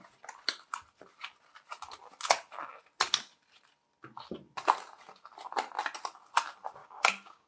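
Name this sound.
board cutting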